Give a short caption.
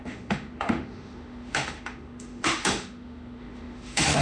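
Metal tongs clacking and raw chicken drumsticks being set down in metal baking pans: a series of separate sharp clicks and knocks.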